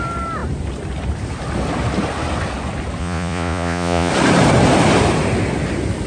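Small sea waves breaking and washing up onto a sandy beach, one wash swelling loudest about four to five seconds in.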